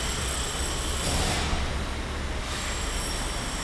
Milan, Borgogna Str, construction
morning walk around Milan, construction works, street ambience
Milan, Italy, 23 April 2010, 07:39